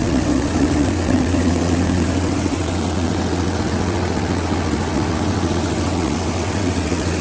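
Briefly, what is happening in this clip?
Tractor diesel engine running a Sonalika wheat thresher by its drive, a loud steady mechanical drone with the threshing machinery working under load.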